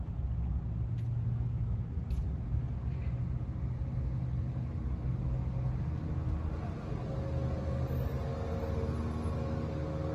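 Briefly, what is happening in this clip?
Steady low rumble of outdoor traffic and machinery, with a few faint clicks.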